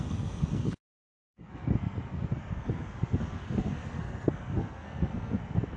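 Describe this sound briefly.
City street noise recorded on a phone: wind rumbling on the microphone over traffic.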